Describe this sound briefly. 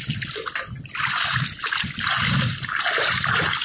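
Water sloshing, splashing and trickling as hands work in shallow muddy water.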